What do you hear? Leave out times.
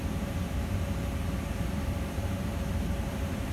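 Inside a New Flyer Xcelsior XN40 city bus under way: a steady low rumble of its Cummins L9N natural-gas engine and road noise, with a faint steady tone over it.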